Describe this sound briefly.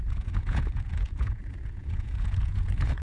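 Wind buffeting the microphone as a steady low rumble, over the crunch and rattle of bicycle tyres rolling on a gravel trail.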